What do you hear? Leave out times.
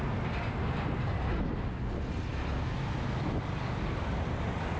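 Motorcycle riding along a road: steady engine and wind rumble on the camera microphone.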